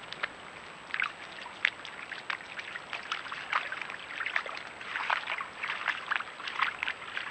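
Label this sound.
deer splashing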